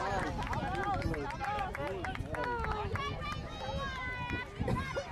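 Several people's voices calling and shouting over one another, high-pitched and overlapping, with a steady low rumble underneath.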